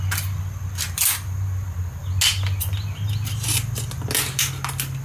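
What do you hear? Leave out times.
Scissors snipping around the tops of aluminium beer cans, a long irregular run of sharp crunching clicks as the blades cut through the thin metal.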